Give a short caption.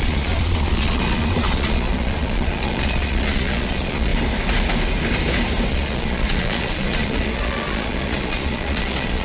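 Passenger coaches of a Bangladesh Railway express passing close at speed: a loud steady rumble with wheels clattering over rail joints.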